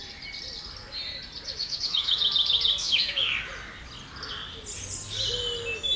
Soundscapes > Nature
An evening recording in a garden of a B&B in the Lake District.
birds, field, ambience, garden, recording, wind, gentle, sheep